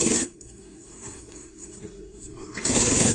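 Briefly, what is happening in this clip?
Domestic sewing machine stitching fabric in short runs.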